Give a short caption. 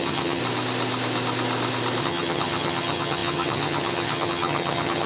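Belt grinder motor and sanding belt running steadily while a knife edge is sharpened on the belt.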